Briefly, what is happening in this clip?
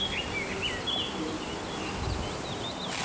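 A small songbird singing a quick run of short chirps over a faint outdoor background.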